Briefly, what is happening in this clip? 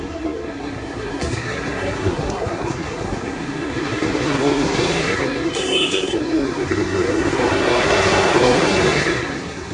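Farm tractors' diesel engines running along a road, one after another, each growing louder as it approaches and passes.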